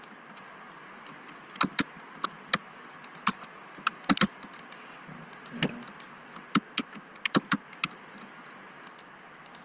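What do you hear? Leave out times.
Computer keyboard keys and mouse buttons clicking in short, irregular clusters with pauses between, as drawing commands are typed and objects picked.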